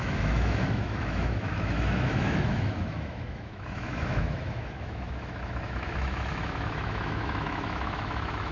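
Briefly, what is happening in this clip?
Diesel engine of a Renault Premium 270 dCi refuse truck running, a steady rumble with a few rises and dips in level.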